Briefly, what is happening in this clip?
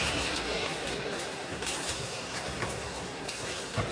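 Fencers' footwork on a piste laid over a wooden floor: repeated thuds and stamps, with sharp clicks of blades meeting, echoing in a large hall.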